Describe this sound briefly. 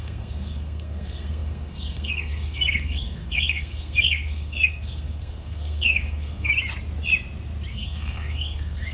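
Birds chirping in runs of short, quick, repeated notes, in several bursts, over a steady low hum, with a few sharp clicks.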